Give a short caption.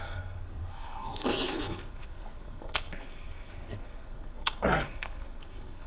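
Eating sounds: a metal spoon clicking against a small bowl as watermelon pieces are scooped up, with chewing and wet mouth sounds in between.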